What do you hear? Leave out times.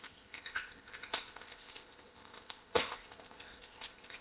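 Kitchen knife cutting boiled pig's trotters on a plastic cutting board: irregular sharp knocks of the blade striking the board.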